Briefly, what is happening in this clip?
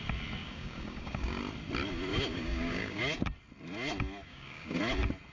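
Husqvarna TC125 two-stroke motocross engine revving up and down under hard riding on a dirt track.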